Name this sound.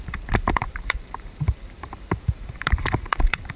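clicks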